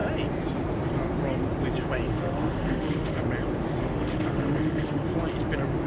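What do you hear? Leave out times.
Steady, loud cabin noise of a Boeing 747 airliner in cruise, heard from the upper deck: engine and airflow noise.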